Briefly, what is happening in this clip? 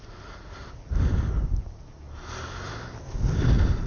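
A person breathing hard close to the microphone.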